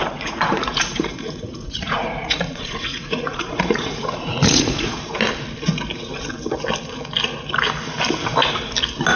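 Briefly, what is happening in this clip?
People eating at a table: wet chewing and smacking, with chopsticks and spoons clicking against ceramic bowls and plates in irregular sharp ticks.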